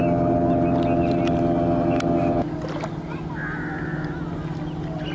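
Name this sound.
boat engine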